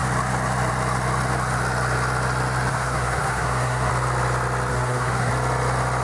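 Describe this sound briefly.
Tractor engine running at a steady speed, a loud even drone.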